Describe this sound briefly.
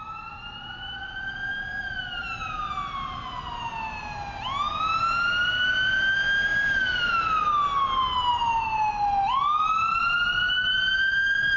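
Ambulance siren on a wail setting.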